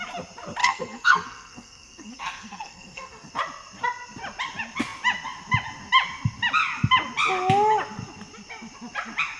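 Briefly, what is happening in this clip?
Wild chimpanzees calling: short calls and barks.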